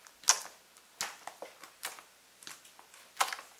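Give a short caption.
Hands kneading and pressing a glossy green slime, giving sharp, wet pops and clicks at irregular spacing as air pockets in it are squeezed and burst.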